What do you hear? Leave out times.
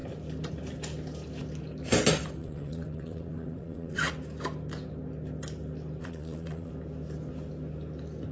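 Scattered clicks, taps and knocks from a clear plastic kitchen baster and its rubber bulb being handled.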